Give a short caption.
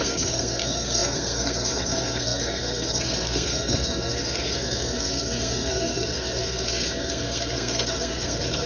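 Kitchen faucet running steadily as parboiled beef is rinsed by hand under the stream.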